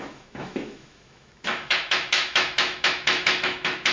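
Chalk writing on a blackboard: after a few soft knocks, a quick run of sharp chalk taps and strokes, about four or five a second, starts a little over one and a half seconds in.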